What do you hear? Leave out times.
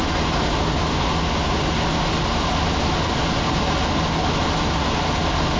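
Helicopter in flight: steady, loud drone of the turbine engine and rotors, with a low hum and its overtones that does not change.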